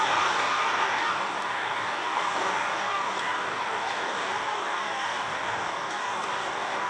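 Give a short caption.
Heavy tractor-trailer rolling slowly past.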